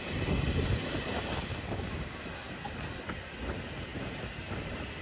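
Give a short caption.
Freight train of hopper wagons rolling past: a steady rumble and rattle of steel wheels on rail, with clicks as the wheels pass over rail joints.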